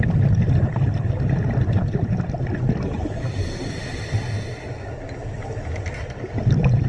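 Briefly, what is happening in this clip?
A scuba diver breathing through a regulator underwater, heard on the diver's own camera.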